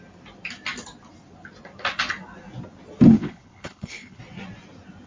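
A few short, faint clicks and rustles, and one louder thump about three seconds in.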